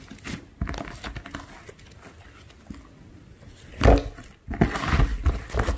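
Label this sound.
slime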